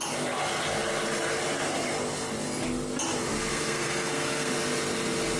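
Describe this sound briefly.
Espresso machine pump running steadily as a shot is pulled through a bottomless portafilter.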